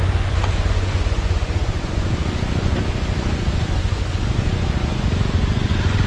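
Motorcycle engine running steadily while the bike is ridden, a continuous heavy low rumble.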